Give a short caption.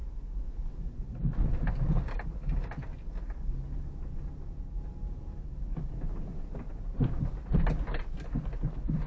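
Hyundai Terracan's 3.5 V6 engine and tyres on packed snow, heard from inside the cabin as a steady low rumble.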